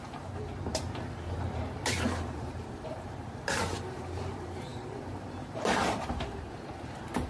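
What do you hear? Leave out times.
A metal turner clanking and scraping against a metal pan as cooked spaghetti is tossed and stirred: about a dozen sharp, irregular knocks over a faint steady background noise.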